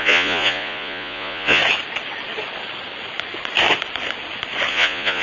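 Snow crunching faintly in short, irregular bursts, with a few sharp clicks mixed in; the bursts come closest together about three and a half seconds in.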